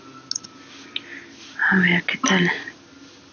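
A person mumbling a few quiet, indistinct words about one and a half seconds in, with a faint double click a little under half a second in.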